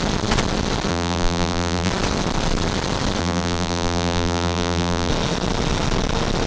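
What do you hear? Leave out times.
Freewing F-5 electric ducted-fan model jet in flight, heard from its onboard FPV camera: a steady, even rush of fan and airflow noise with hiss.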